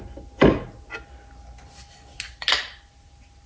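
Cut pieces of wood being handled and set down on a workbench: a few short wooden knocks, the loudest about half a second in.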